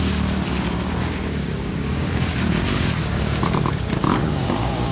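Motocross dirt bike engines running and revving on a muddy track. The steady engine hum gives way to rougher revving that rises and falls near the end.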